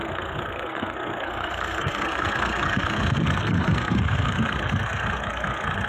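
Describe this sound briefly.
Toyota Land Cruiser engine idling with the hood open, mixed with the whirr of its belt-driven accessories.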